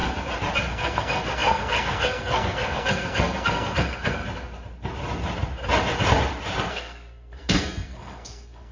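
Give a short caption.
Hand saw cutting shoe molding in a plastic miter box, a run of back-and-forth strokes.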